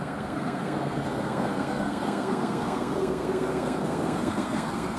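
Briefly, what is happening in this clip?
Heavy diesel trucks driving past on a highway, their engines and tyres making a continuous rumble that swells and fades as each passes.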